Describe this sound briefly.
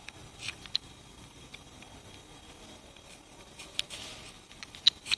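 An old hacksaw blade scraping between the copper commutator segments of a starter motor armature, in repeated runs of quick scratching strokes with short pauses. It is clearing carbon brush debris out of the gaps between the segments.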